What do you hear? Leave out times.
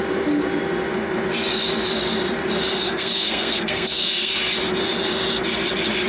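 Lathe running with a steady motor hum while a turning tool scrapes and cuts a spinning cast-resin shift knob, shaving off curls of resin.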